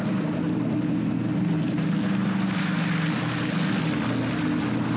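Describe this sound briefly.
Turbocharged Hemi V8 in a Ford F-100 pickup running under load on a rough trail, its pitch rising and falling as the throttle comes on and off.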